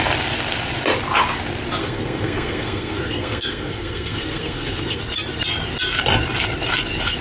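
Wire whisk stirring flour into melted butter and olive oil in a stainless steel pot to make a roux for béchamel sauce, with a faint sizzle and scattered clinks of the whisk against the pot, most of them after about five seconds.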